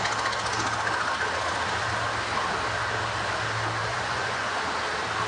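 Train running: a steady rumble and rushing noise with a low, even hum underneath that drops out briefly near the end.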